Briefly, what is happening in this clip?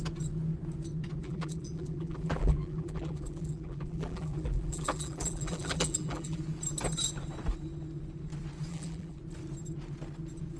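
Keys jangling and clicking against a door lock as a hand fumbles to unlock it.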